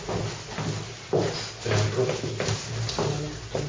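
Acoustic piano playing spaced chords in a bossa nova accompaniment, about six struck chords, each ringing and fading before the next.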